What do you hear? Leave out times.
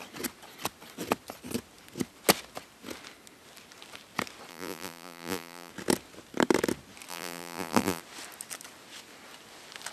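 Fixed-blade knife shaving curls off a split stick of wood to make a feather stick: a run of short, uneven scraping strokes, some sharper and louder than others.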